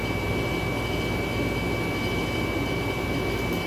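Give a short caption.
Steady mechanical hum and low rumble with a constant high-pitched whine.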